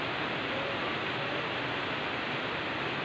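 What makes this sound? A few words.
rain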